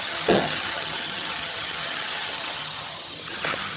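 Steady hiss of recording noise with a single thump about half a second in.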